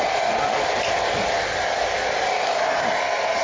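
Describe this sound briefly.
Hair dryer blowing steadily, with a few faint ticks over it.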